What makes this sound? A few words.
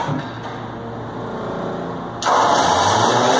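motor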